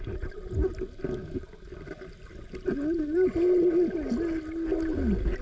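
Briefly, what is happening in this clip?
Underwater sound picked up by a submerged action camera in a swimming pool: muffled gurgling and bubbling over a steady low hum, with a few sharp clicks.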